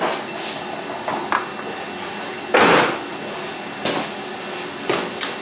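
A single sharp knock about halfway through, with a few lighter clicks and knocks around it, over quiet room tone.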